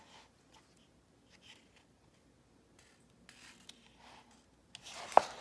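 A picture book's page being turned: a quick paper rustle with a sharp snap near the end. Before that, only faint small rustles from the book being handled.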